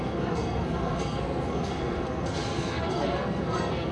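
Steady rumble of a nearby vehicle engine running at idle, with people's voices in the background.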